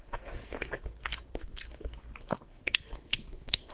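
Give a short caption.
A person eating close to the microphone: wet bites and chewing of stuffed squid with lettuce leaves, many sharp irregular clicks and smacks.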